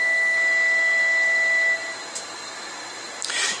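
A recorded violin note played back through a 300B single-ended triode amplifier: one steady held note with a strong overtone above it, cutting off about two seconds in.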